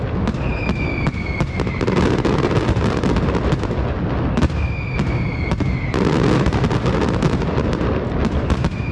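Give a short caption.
Pirotecnia Martí castillo, an aerial fireworks display, in full flow: a dense, unbroken barrage of shell bursts and crackle over a heavy rumble.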